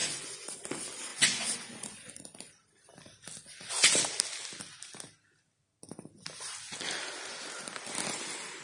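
Rustling and handling noise from a handheld camera moved around close to a parked dirt bike, with a few louder scuffs and soft footsteps; the engine is not running. The sound cuts out completely for a moment about five seconds in.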